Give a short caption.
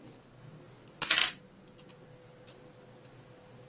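Pliers cutting through bundled stem wires to trim them flush.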